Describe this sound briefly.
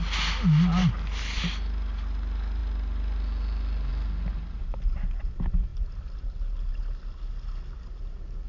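Sea-Doo Spark jet ski running on the water.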